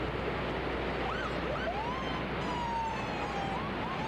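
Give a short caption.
Loud, steady rushing noise.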